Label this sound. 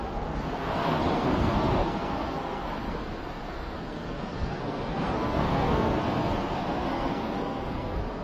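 surf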